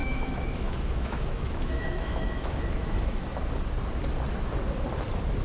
yokohama, walk way to sakuragi subway station
On the walk way to the sakuragi subway station. An automatic japanese voice, the sound of the moving staircase a regular beeping warning sign and passengers
international city scapes - topographic field recordings and social ambiences